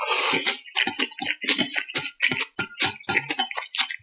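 A person slurps in a mouthful of yakisoba noodles in the first half-second, then chews with rapid, sharp mouth clicks, about four a second, picked up close to the microphone.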